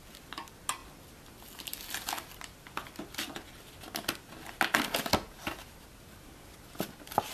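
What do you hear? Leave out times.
Thin sheet-steel lid of an ammo spam can being bent and folded back by hand along its cut edge.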